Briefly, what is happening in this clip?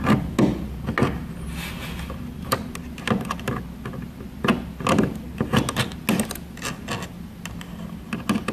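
Irregular clicks and small clacks of needle-nose pliers gripping and pulling crimped spade connectors off a coffee machine's power board, with the wires and plastic housing knocking.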